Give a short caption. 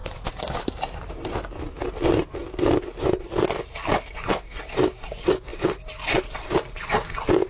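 Ice being bitten and chewed close to a clip-on microphone.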